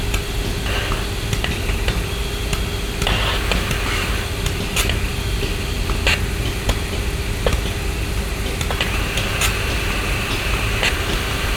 Usine Prayon, Amay, steam lines - Usine Prayon S.A., Amay, steam lines
Large chemical factory. Moisture traps in steam lines spitting out the collected water. Binaural. Zoom H2 with OKM ear mics.